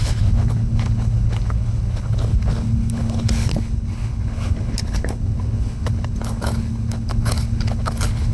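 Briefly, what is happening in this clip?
A thin metal rod poked into a small cavity in rock, scraping and clicking against the stone and the loose grit inside.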